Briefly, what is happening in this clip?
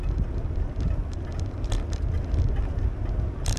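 Bicycle riding along a concrete alley: a steady low rumble of tyre and wind noise on the microphone, with frequent clicks and rattles as the bike rolls over pavement joints and cracks.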